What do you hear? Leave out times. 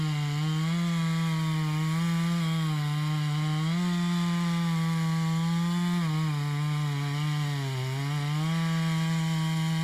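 Stihl MS 660 two-stroke chainsaw with a 42-inch bar cutting into a large oak trunk, its engine note wavering under load.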